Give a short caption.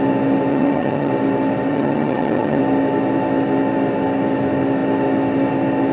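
Steady background hum: several unchanging tones over an even hiss, from a running machine or appliance in the room.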